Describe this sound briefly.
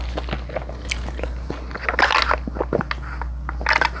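Close-up eating sounds: biting into and chewing a piece of grilled green bell pepper from a steak kebab, with crunches and wet mouth clicks.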